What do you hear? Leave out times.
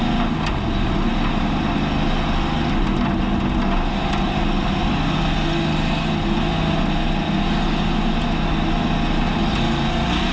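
Hobby stock race car's engine running hard, heard from inside the car's cabin over steady road and wind noise, its note shifting up and down several times with the throttle.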